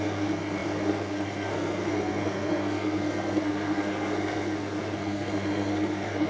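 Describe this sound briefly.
Small Chinese metal lathe running at its slowest speed with a heavy parting-off blade cutting into a large aluminium casting: a steady motor and gear hum under a rough scraping cutting noise.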